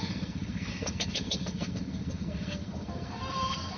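Motorcycle engine idling steadily, with a quick cluster of sharp clicks about a second in and a brief high squeak near the end.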